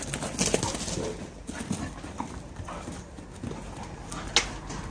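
Two dogs tussling and romping on grass: soft, irregular scuffling of paws and bodies, with one sharp snap about four and a half seconds in.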